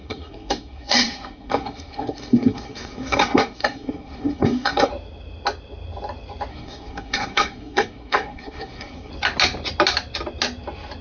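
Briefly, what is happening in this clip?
Irregular metallic clicks, clinks and knocks of parts being handled and pried inside a GM 4L80E automatic transmission case during teardown, with a few louder clanks along the way.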